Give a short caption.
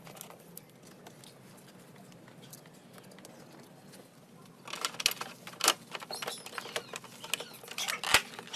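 Clicks, taps and knocks of the monitor's metal and plastic parts being handled and fitted together.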